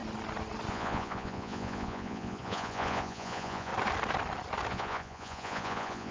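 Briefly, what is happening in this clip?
Jet ski engine running steadily under way.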